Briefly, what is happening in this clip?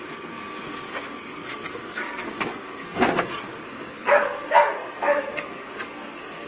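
Two playing Labrador-mix dogs making a few short vocal sounds over a steady hiss.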